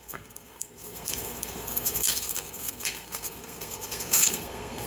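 Scattered sharp clicks and rustling from bullion rounds in clear plastic capsules and their packaging being handled, with the loudest click a little past two seconds in.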